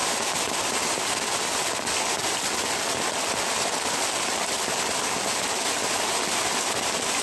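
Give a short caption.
Steady rain falling, an even hiss with scattered sharp ticks of individual drops striking close by.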